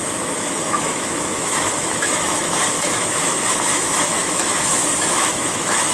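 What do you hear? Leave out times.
Minced chicken and string beans sizzling in a hot wok while a metal spatula stirs them, with scattered sharp clinks and scrapes of the spatula on the wok.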